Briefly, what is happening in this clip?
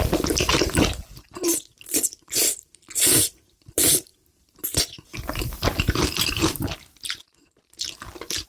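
Close-miked eating of creamy rose cheese pasta.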